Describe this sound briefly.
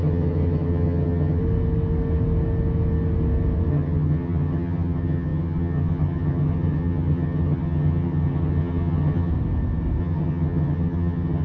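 Jet airliner's engines and airflow heard from inside the cabin, shortly after take-off.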